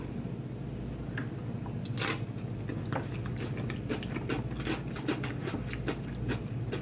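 Chewing and biting into a mouthful of veggie nachos with raw pepper: a few soft crunches at first, then a steady run of small crisp crunches, several a second, from about one and a half seconds in.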